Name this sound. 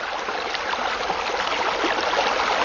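water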